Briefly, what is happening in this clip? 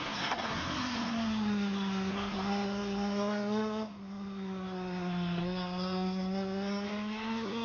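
Alfa Romeo Alfetta GTV race car's modified 3.0-litre V6 running hard on track, its note rising under acceleration and falling as it slows for corners. It comes in several short takes that break off abruptly.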